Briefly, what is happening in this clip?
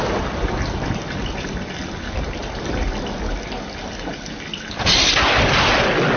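Heavy rain pouring off roof tiles, with thunder.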